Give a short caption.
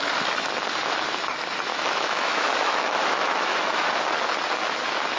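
Diced vegetables and meat sizzling in a bail-handled camp pot on a stove: a steady frying hiss full of small crackles.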